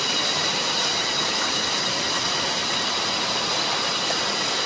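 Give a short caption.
Steady rushing of a fast mountain stream, an even hiss with a few faint steady high tones above it.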